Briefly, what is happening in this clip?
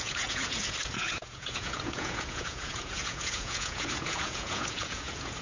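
Bare hands rubbing and smoothing a wet mortar rim, a busy run of short scraping and slapping strokes.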